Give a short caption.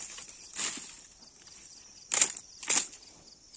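Machete slashing through broom-grass stems and undergrowth: a rustle of leaves.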